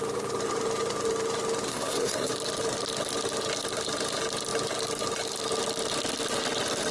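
Basic Loco GF Mars twin-cylinder model steam engine running fast under steam, a rapid even chatter of exhaust beats over a hiss with a steady tone underneath, growing gradually louder as the throttle is opened.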